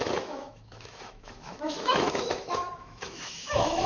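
Hands handling a cardboard shipping box, with the box's tear strip ripping open near the end.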